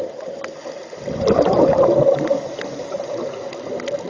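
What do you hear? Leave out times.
Scuba diver's breathing heard underwater.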